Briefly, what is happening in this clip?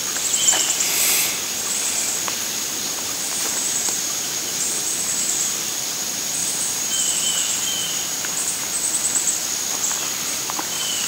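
Woodland ambience: a steady high insect drone.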